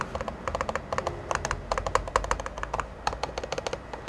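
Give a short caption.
Lenovo ThinkPad T15 trackpad buttons clicked rapidly and over and over. The refitted button is being pressed repeatedly to check that it springs back up and no longer sticks.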